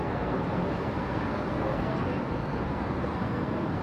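Steady outdoor background noise, an even haze with no clear single source, with faint voices in the distance.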